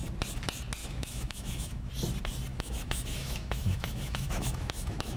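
Chalk writing on a blackboard: a faint, quick run of taps and scrapes as a word is written out stroke by stroke.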